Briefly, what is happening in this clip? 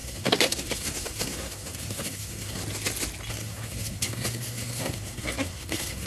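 Footsteps crunching irregularly on the gravel ballast of a railway track, with a low steady hum underneath.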